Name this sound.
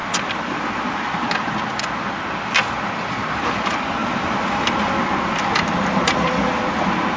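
plastic trim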